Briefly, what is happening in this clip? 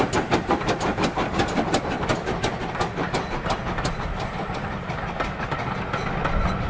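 Steam locomotive hauling a passenger train past at speed.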